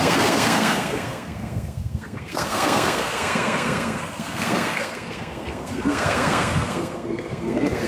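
Small sea waves breaking and washing up a sandy beach, the surf swelling and fading every couple of seconds.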